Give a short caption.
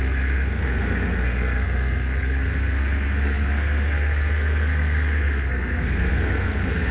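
1989 Yamaha Phazer snowmobile's two-stroke twin engine running under way, its note shifting a little with the throttle a few times.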